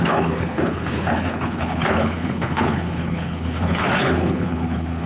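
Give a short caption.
Kobelco SK200 crawler excavator with its diesel engine running steadily, its bucket scraping and scooping into loose sandy soil several times.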